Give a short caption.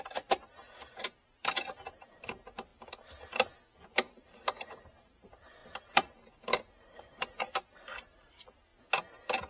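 Small metal wrench clicking and tapping on a car battery's terminal clamp bolts as they are tightened: scattered sharp metallic clicks, irregular and in short clusters, with brief pauses.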